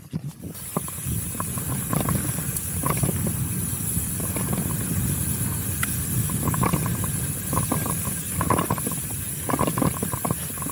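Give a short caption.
Chromag Rootdown steel hardtail mountain bike riding down a dirt singletrack: tyre noise on the dirt with the chain and frame rattling and knocking over bumps, under a steady rush of air on the microphone.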